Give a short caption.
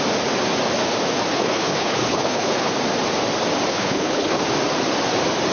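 Whitewater river rushing through a narrow rock gorge: a loud, steady rush of water.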